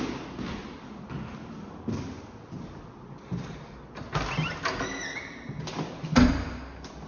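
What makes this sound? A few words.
door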